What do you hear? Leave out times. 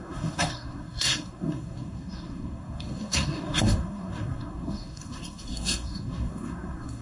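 Raw chicken wings being cut apart with a kitchen knife on a wooden cutting board: scattered sharp knocks of the blade and wings against the board, a few much louder than the rest, between quieter sounds of wet meat being handled.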